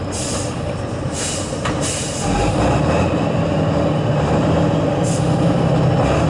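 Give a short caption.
Tatra 815 8x8 truck's diesel engine working hard as the truck crawls slowly through deep mud. A high whine rises and falls over it, and there are several short sharp sounds.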